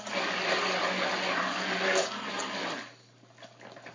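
Hand-held electric blender running in soap batter to mix in colour, switched off about three seconds in.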